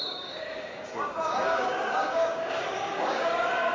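People shouting in a large hall, the voices growing louder about a second in.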